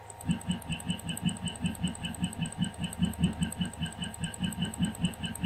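MillRight Carve King 2 CNC router's Z-axis stepper motor jogging the head down in repeated 1 mm steps: an even train of short pulses, about five a second, starting about half a second in.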